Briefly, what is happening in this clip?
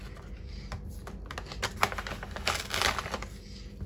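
Egg being beaten in a ceramic bowl with a spatula.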